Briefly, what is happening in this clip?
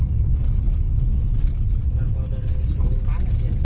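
Low, steady rumble of a car's engine and tyres heard from inside the cabin as it drives slowly along a rough dirt track, with scattered light knocks from the bumpy ground.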